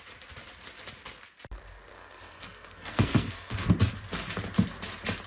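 Foil wrapping paper crinkling and rustling as it is unrolled and pulled over a large cardboard box. It is faint at first, then a dense run of sharp crackles fills the last few seconds.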